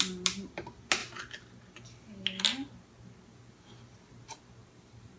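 Sharp clicks and snaps of a plastic screw cap being twisted off a plastic sports-drink bottle, the tamper seal breaking, with a few fainter clicks later.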